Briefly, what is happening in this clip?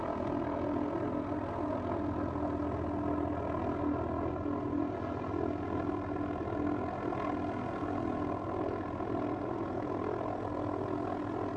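Helicopter hovering with its rotor and engine running steadily.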